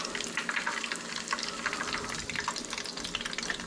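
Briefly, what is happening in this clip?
Hot oil sizzling and crackling in a frying pan used to brown bluefish cakes, a steady hiss with many small pops throughout.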